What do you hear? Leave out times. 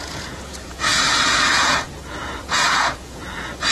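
Breath blown in short puffs through a drinking straw onto wet acrylic paint, pushing it out across a tile.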